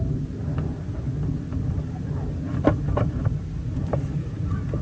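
Car side-mirror glass being pressed by hand into its plastic mirror housing: a few short sharp clicks and taps, one right at the start and a small cluster about three seconds in, over a steady low rumble.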